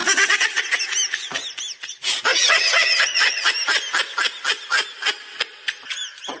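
Loud, high-pitched laughter in rapid repeated bursts. It breaks off about six seconds in and starts again briefly near the end.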